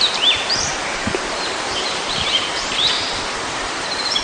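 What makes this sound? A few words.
Daurian redstart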